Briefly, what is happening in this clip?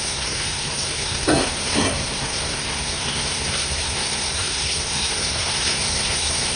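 Rava dosa batter sizzling on a hot iron griddle.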